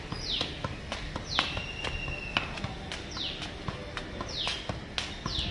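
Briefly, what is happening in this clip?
A football being juggled.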